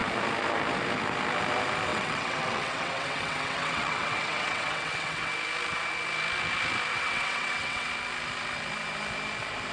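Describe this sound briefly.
Tazer 800 radio-controlled helicopter in flight: steady rotor and drive drone with a thin high whine.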